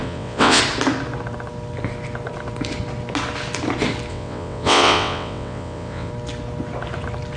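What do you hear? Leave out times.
Close-up sounds of a man speed-eating: chewing and gulping, with a plastic water bottle being handled. A few sharp, sudden noises stand out.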